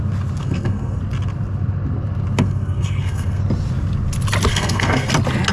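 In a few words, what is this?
fishing gear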